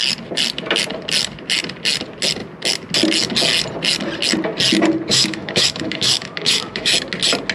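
Hand socket ratchet clicking in quick repeated strokes, about three clicks a second, as a bolt on an electrical connector is undone. It ends with a louder cluster of clicks near the end before stopping.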